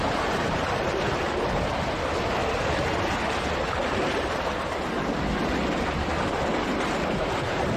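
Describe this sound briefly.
Black Sea waves washing in and breaking over a boulder breakwater.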